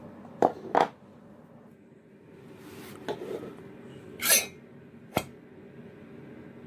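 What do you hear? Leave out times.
Sharp metallic clinks and knocks of a Piaggio Ciao moped engine's piston, cylinder and hand tools being handled as the cylinder is fitted, about six in all, over a steady low hum.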